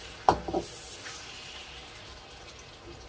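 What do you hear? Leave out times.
Cubed meat and onions sizzling steadily in a hot steel wok, with a metal slotted spoon scraping and clinking against the pan at irregular moments as it is stirred.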